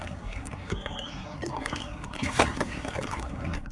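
Small choppy waves lapping and splashing, many short splashes and gurgles over a low steady rumble, with a louder splash about two and a half seconds in.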